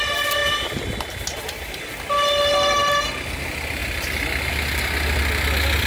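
A vehicle horn sounds twice, a steady held honk that ends under half a second in and a second honk of about a second starting two seconds in. After that a broad rumbling noise builds up and grows louder.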